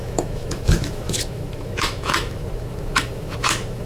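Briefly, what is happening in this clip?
Plastic-and-metal clicks and knocks of a camera rig and its small field monitor being handled and adjusted on the monitor mount.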